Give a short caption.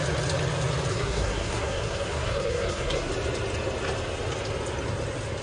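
The yacht's engine running steadily under way.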